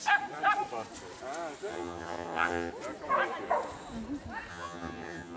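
A dog barks twice in quick succession about half a second in, over people talking.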